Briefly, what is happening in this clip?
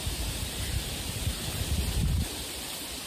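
Outdoor ambience with wind rumbling on the microphone and footsteps on dry leaf litter as a person walks up to the microphone and kneels.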